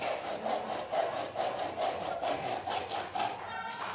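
Handsaw cutting a wooden board, quick even back-and-forth strokes at about two and a half a second.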